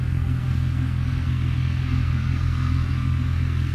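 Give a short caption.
New Holland TT55 tractor's diesel engine running steadily while mowing alfalfa, heard as a low, even drone that grows slowly louder as the tractor comes nearer.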